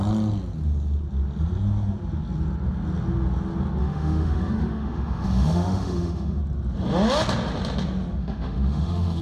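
Ferrari 458 V8 engines running at low speed as the cars creep past, with a quick rev about seven seconds in.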